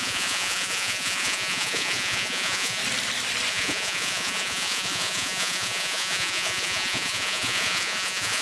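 Masala-coated chicken pieces frying in a hot non-stick kadai, sizzling steadily while being stirred with a wooden spatula: the bhuna (kosha) stage, sautéing the chicken in the spice paste.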